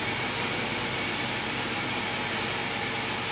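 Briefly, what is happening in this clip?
Large log band sawmill running steadily, a continuous machine drone with the band saw cutting through timber.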